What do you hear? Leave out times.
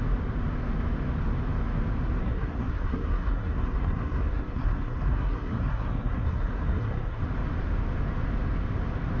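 Car driving steadily along a road: even engine and road rumble.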